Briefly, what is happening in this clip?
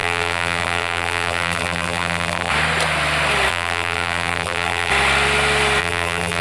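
Valmet 911.1 forest harvester's diesel engine running under working load, with a wavering hydraulic whine as the crane and Moipu 500 head work.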